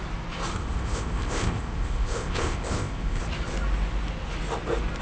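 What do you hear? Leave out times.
Mechanical pencil lead scratching on paper in short, quick sketching strokes, over a faint steady low hum.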